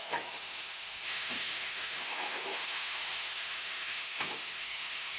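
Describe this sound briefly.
Soaked chickpeas frying in hot oil in a metal kadhai, sizzling steadily, with a metal slotted spoon scraping and knocking against the pan now and then as they are stirred.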